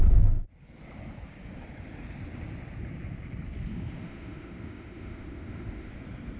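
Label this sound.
sea waves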